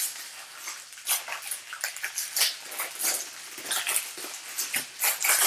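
Foil wrapper of a Bowman Draft Super Jumbo trading-card pack crinkling and tearing as it is ripped open by hand: a rapid, irregular run of crisp crackles.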